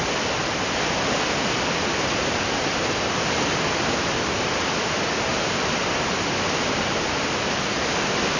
La cascade dans la grotte des Buttes Chaumont
14 mètres de large.
20 mètres de haut.
Décorée de stalactites dont les plus grandes atteignent 8 mètres.
Paris, France, 6 July 2009